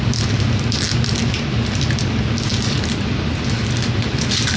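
Light clicks and rustles of a glass whisky bottle with a crimped metal cap being handled and turned in the hands, in small clusters, over a steady low hum.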